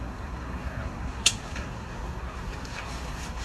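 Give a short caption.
A few sharp, scattered clicks as ripe tomatoes are picked off the vines, over a faint steady hum.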